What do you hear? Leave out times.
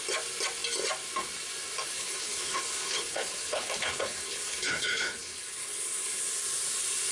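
Diced red onion, garlic and chili pastes (ají panca, ají amarillo) sizzling steadily in hot oil in a metal pot as the sofrito base fries.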